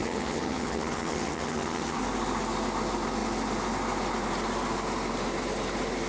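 Engine of a 1950s Koehring crane running steadily.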